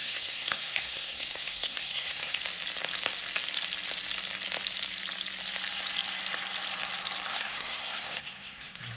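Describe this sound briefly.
Chopped garlic frying in hot oil in a wok.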